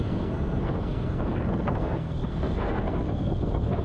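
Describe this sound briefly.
ATV engine running steadily while being ridden, its note shifting only a little.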